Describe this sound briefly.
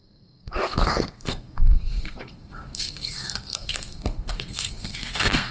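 Sealed plastic film lid being peeled off a small jelly cup.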